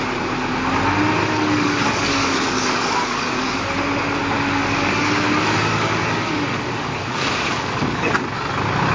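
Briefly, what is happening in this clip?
Diesel engine of small earthmoving machinery running.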